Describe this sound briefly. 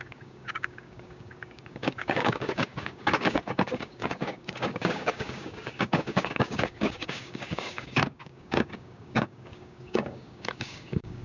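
Plastic toiletry bottles and packaging knocking together and crinkling as they are packed by hand into a cardboard box, in irregular bursts with short lulls.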